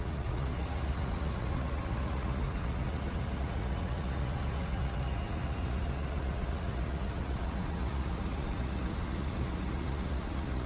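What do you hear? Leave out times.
Hyundai Robex 320LC-7 excavator's turbocharged six-cylinder diesel engine idling steadily, heard close up with the engine bay open.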